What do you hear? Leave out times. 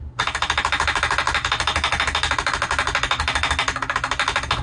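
Typing on a Keycool KC84 mechanical keyboard with lubed Gateron KS9 Black linear switches, a steel plate, an ABS case and pudding keycaps. Long runs of rapid typing alternate with runs of separate keystrokes, some of them faint.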